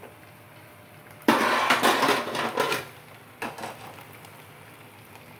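Kitchen utensils clattering against a metal pot: a sudden burst of rattling knocks about a second in, lasting about a second and a half, then one short knock a little later.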